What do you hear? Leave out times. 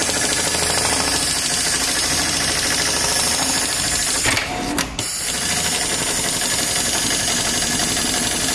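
HighTex MLK500-2516 programmable pattern sewing machine running at speed, sewing a stitch pattern through thick safety-harness webbing with heavy thread: a steady fast mechanical clatter.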